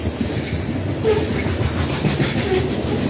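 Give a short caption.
Covered hopper cars of a freight train rolling past close by: a steady rumble of steel wheels on the rails with repeated clacks as the wheels go by, and short high-pitched squeals now and then.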